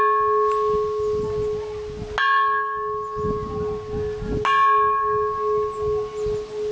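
Bronze Burmese temple bell struck three times from outside with a wooden pole, about two seconds apart. Each strike rings on, and the bell's deep hum carries on between strikes.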